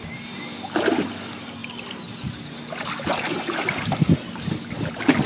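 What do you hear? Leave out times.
Water sloshing and splashing in a plastic stock-tank pool as a tiger shifts about in it.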